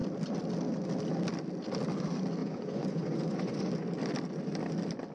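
Luge cart rolling fast down a concrete track: a loud, steady rumble from the wheels on the concrete, with scattered clicks and knocks.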